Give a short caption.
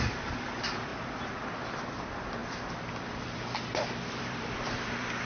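Handling noise from a handheld camera being carried while walking.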